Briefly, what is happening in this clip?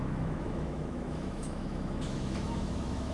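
Interior sound of a double-decker bus on the move, heard from the lower deck: the engine's low drone steady, its pitch falling and rising a few times as the bus slows and pulls away.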